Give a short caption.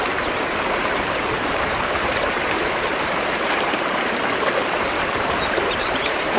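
Shallow stream flowing over flat rock slabs: a steady, even rush of running water.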